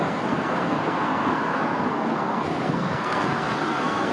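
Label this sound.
river water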